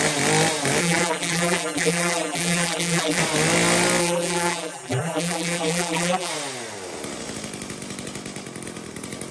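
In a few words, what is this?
chainsaw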